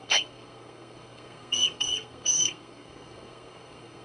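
Baby pet rat, two months old, squeaking: one brief sharp squeak, then three clear, high-pitched squeaks in quick succession about a second and a half later.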